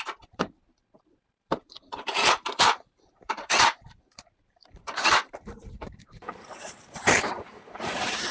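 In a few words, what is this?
sweeper hardware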